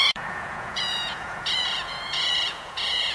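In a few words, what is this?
animal calls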